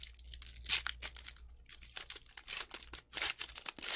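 Foil wrapper of a Donruss Optic basketball trading-card pack torn open and crinkled by hand: a run of crackling rips and rustles, loudest about a second in and again near the end.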